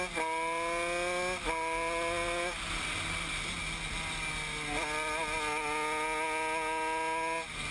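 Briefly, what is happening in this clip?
Honda 125cc shifter kart's single-cylinder two-stroke engine at full racing revs.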